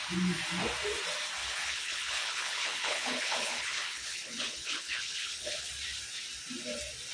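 Obbattu (sweet stuffed flatbread) sizzling on a hot tawa: a steady hiss that starts as it goes onto the pan.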